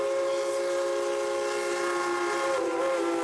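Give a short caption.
Steam locomotive No. 190, a Baldwin 2-8-2, sounding one long blast on its chime whistle.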